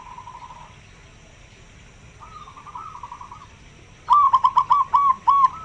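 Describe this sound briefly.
Zebra dove (perkutut) cooing.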